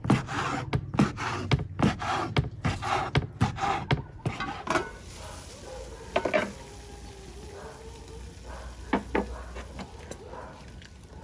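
Knife cutting fish roe on a wooden chopping board: a run of sharp knocks, one or two a second, for about six seconds. Then quieter, with two single sharp knocks.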